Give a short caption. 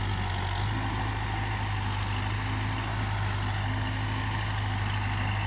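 Case 580D backhoe loader's diesel engine running steadily with a deep drone while the operator works the backhoe arm.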